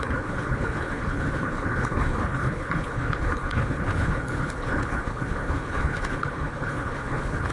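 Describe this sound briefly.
Suzuki XF650 Freewind's single-cylinder four-stroke engine running under way, with wind rush on the chest-mounted camera's built-in microphone.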